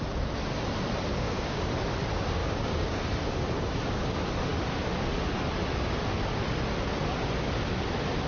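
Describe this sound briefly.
Steady, even rush of water from a mountain waterfall and its stream.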